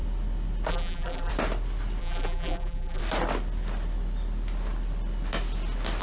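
A cat playing against a yoga mat: five or so short, sharp taps and scratchy rustles spread out, the loudest about one and a half seconds in, over a low steady hum.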